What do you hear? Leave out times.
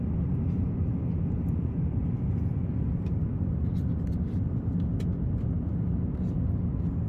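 Steady, low-pitched cabin noise of an Airbus A350-900 in cruise flight, the hush of airflow and engines.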